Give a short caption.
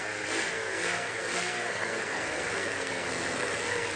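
Miniature 87 cc air-cooled V12 model engine, running on methanol with 15% nitromethane, running with its revs rising and falling.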